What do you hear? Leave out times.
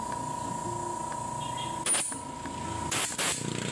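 Short blasts of compressed air from a blow gun, cleaning out the jets and passages of a motorcycle carburetor.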